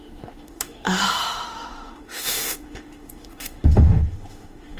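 A voiced 'ahh' gasp after a gulp of red wine, then a short breathy exhale. Just before the end a heavy thump, the loudest sound, as the glass jar is set down on the table.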